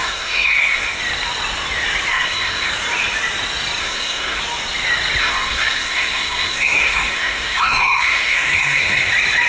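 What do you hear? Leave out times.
Outdoor birdsong ambience.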